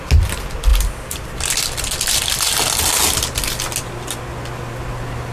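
Hands handling a stack of baseball trading cards. A sharp knock comes about a third of a second in, then a stretch of crinkling and rustling around the middle, with a few light clicks after.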